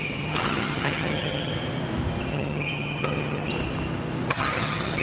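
Badminton rally on an indoor court: sneakers squeaking sharply on the floor several times, between crisp strikes of rackets on the shuttlecock.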